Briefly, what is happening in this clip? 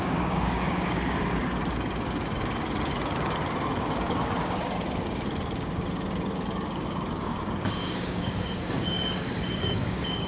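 Credo coach bus diesel engine running amid road traffic.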